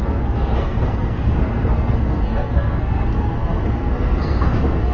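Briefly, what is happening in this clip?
Sotetsu commuter train running at about 60–70 km/h, heard from inside the passenger car: a steady rumble of wheels on rail with scattered clicks from the track.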